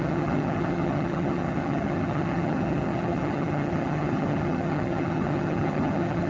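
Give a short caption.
Alsthom diesel-electric locomotive with a Caterpillar engine idling close by, a loud, steady, even engine drone.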